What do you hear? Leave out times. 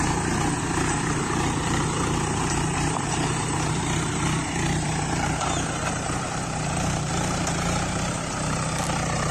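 Mahindra 585 Yuvo tractor's diesel engine running steadily under load in medium gear with four-wheel drive engaged, pulling a tine cultivator through hard, dry soil.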